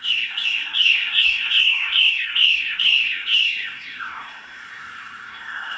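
Domestic canary singing: a run of about ten swooping notes, each falling in pitch, a bit over two a second, then one long falling glide and a fast buzzing trill from about four and a half seconds in.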